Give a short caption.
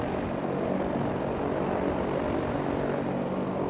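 Boeing AH-64 Apache attack helicopter running on the runway with its rotors turning: a steady rotor and twin-turbine engine sound that holds at one level throughout.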